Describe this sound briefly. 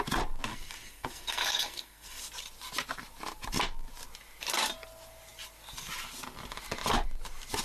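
A plastic Q-Snap embroidery frame being fitted over cross-stitch fabric: the fabric rustles as it is handled, and there are several sharp plastic clicks and knocks as the tubes are set down and snapped into place.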